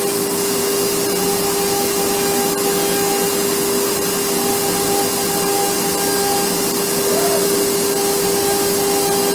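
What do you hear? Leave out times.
CNC panel router milling pockets in film-faced plywood: the spindle gives a steady whine over the rush of the dust extraction and the cutting noise.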